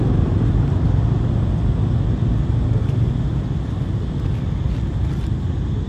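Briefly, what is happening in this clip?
Motor-vehicle traffic rumbling and swelling as vehicles pass.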